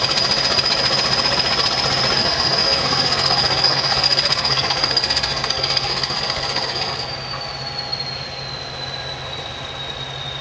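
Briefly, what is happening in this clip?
Diesel-hauled train passing close and pulling away, a Class 20 and the shunter D0226 working on the rear. A loud, steady clatter of locomotive engines and wheels on the rails carries a high steady whistle.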